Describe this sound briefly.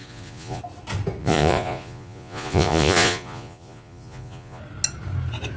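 Steel dishes and cutlery clinking and clattering in a run of irregular knocks while cut apple is handled, over a low steady hum.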